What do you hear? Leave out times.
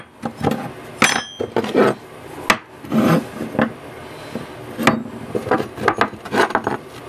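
Forged steel knife blades and bar stock set down and dropped onto a wooden workbench, knocking and clinking against the wood and against each other in irregular clusters.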